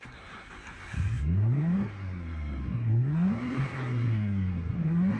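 Turbocharged car engine accelerating hard through the gears, heard from inside the cabin. The revs climb three times and drop sharply at each upshift.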